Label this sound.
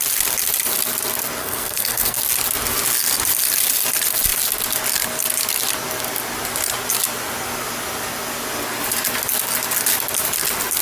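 vacuum cleaner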